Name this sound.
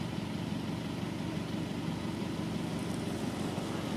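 engine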